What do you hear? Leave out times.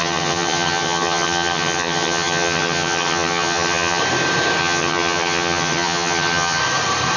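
Handheld hair dryer running steadily: a continuous rush of blown air with a thin, steady whine.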